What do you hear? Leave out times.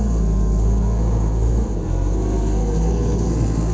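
Case backhoe loader's diesel engine running steadily as the loader works loose earth, with a low, even engine note throughout.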